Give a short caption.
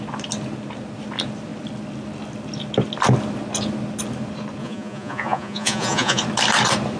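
A person biting into and chewing a large burrito, heard faintly in short scattered bursts with occasional crunches and clicks.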